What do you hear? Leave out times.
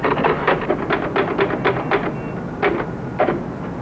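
Manual office typewriter being typed on quickly: keys clacking in irregular fast runs.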